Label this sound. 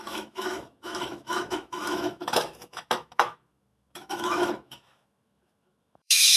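scraping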